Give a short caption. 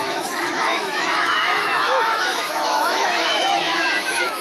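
A large crowd of children shouting and calling out together, many voices overlapping at a steady level.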